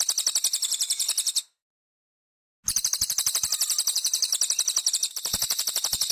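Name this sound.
songbird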